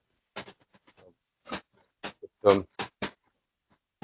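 Footsteps of a man walking across a hard floor: a string of short, faint knocks about two a second, with a brief murmured "um" near the end.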